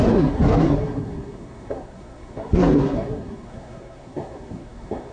distant firework boom 4
This last one was (obviously) recorded on the 4th of July.
4-july, 4th-of-july, bang, battle, bomb, boom, bullet, explosion, fire-crackers, firecrackers, firework, fire-works, fireworks, fourth-of-july, gun, gunshot, july, july-4, loud-bang, loud-boom, missile, rocket, rockets, war